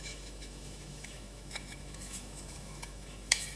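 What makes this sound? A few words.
wood handling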